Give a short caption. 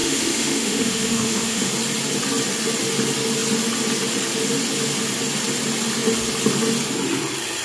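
Bathroom sink faucet running, water streaming into a ceramic basin and over a washcloth held under it.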